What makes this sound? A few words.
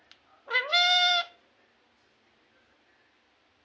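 parakeet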